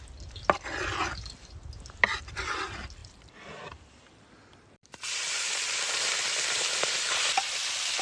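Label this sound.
frying food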